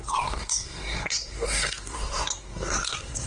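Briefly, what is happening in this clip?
A person chewing and biting oily, deep-fried puri bread with chickpea gravy: a continuous run of sharp, wet mouth clicks and smacks.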